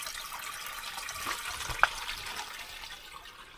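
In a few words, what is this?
spring water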